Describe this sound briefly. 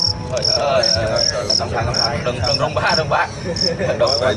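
Fighting field crickets chirping.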